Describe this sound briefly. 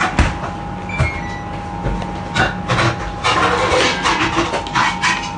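Kitchen clatter at a gas stove: a string of sharp knocks and metallic clinks from pots, lids and utensils being handled, over a steady mechanical hum.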